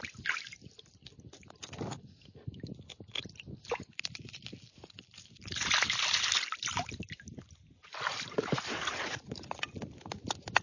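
Water sloshing and dripping as hands clean and rinse a fish in shallow river water, loudest about five and a half seconds in. Short scrapes and clicks of knives whittling wooden sticks come near the end.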